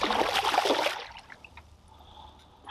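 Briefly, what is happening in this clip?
A hooked carp splashing and thrashing at the water's surface as it is drawn to the landing net.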